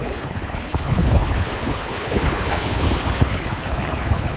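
Sea surf washing and breaking in the shallows, with wind buffeting the microphone in a steady low rumble.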